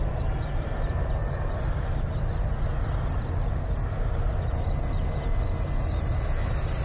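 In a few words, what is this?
RC airplane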